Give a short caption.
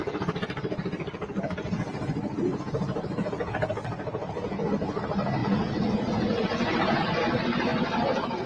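Steady vehicle and traffic noise with indistinct voices mixed in.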